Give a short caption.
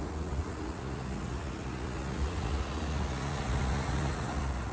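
Road traffic noise, with the steady low hum of a vehicle engine close by under the rushing of tyres on the road.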